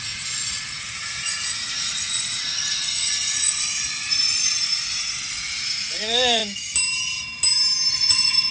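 Sound decoder of a ScaleTrains N scale EMD SD40-3 locomotive playing through its small onboard speaker as it runs: a steady diesel engine sound, then the locomotive bell starts ringing about seven seconds in, about two strokes a second.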